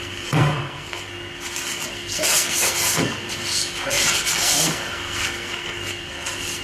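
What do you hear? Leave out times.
A rag rubbing and wiping over the engine's plastic covers and parts under the hood, with scattered clicks and rustling.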